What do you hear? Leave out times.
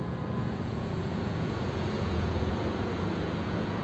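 Gas wok burner running with its blue flame under a wok: a steady low rumble.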